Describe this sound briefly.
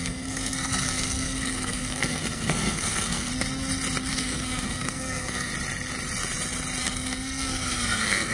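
Cordless battery string trimmer's electric motor whining steadily over the hiss of its line cutting through tall grass.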